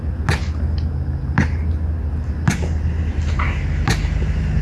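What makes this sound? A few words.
basketball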